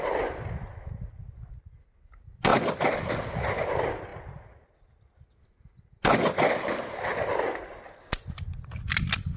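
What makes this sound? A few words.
pistol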